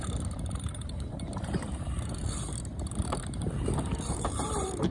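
Fishing reel being cranked, its gears ticking rapidly as line is wound in.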